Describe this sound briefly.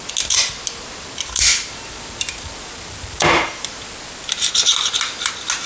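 Handling of a pouch and an out-the-front automatic knife: rustling and scraping, broken by a series of sharp clicks and snaps as the spring-driven blade is fired out and pulled back.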